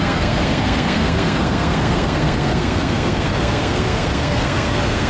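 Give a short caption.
Waterfall pouring over rock ledges: a loud, steady rush of water.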